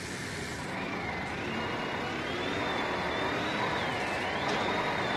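E-bike rear hub motor spinning the lifted rear wheel under throttle at the lowest power setting: an electric whine that starts about a second in and rises in pitch, dips briefly with a click about four and a half seconds in, then holds steady.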